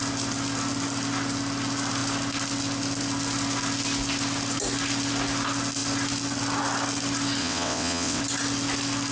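Hamburger patty sizzling in a small frying pan on the stove, a steady hiss of frying over a low constant hum, with one sharp click about five seconds in.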